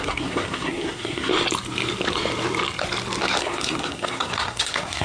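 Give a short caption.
Close-miked chewing and biting of fried chicken sandwiches and french fries, with frequent irregular crunches and wet mouth sounds from two people eating.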